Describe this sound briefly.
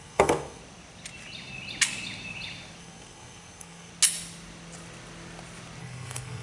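Glock 43 single-stack 9mm pistol fired as three double taps: six shots in three pairs.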